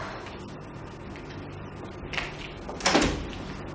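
Two short thuds about three-quarters of a second apart, the second louder, over a faint steady hum.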